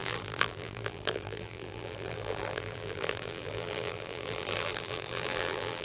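A sharp snap-off utility knife trimming excess plastic covering film along a model wing's edge: faint slicing and scraping, with a few light clicks and crinkles of film, the cut running steadier in the second half.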